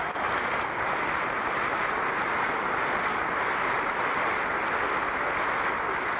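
Large audience applauding steadily, from an old recording with little high end, easing slightly near the end.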